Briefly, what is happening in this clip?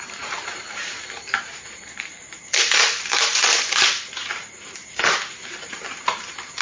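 Crunching of thin, crisp flatbreads.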